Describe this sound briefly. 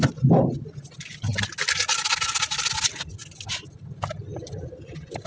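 PVC water pipe and fittings being handled.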